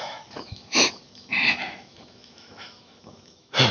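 A man's breathy, nasal sounds: a couple of sharp exhalations or sniffs, then a short voiced sound falling in pitch near the end.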